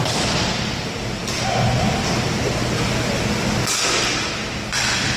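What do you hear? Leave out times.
Inline hockey play on a sport-tile rink: scattered sharp knocks and thuds of sticks on the puck and the puck striking the boards, with indistinct shouts from players and a steady low hum from the building.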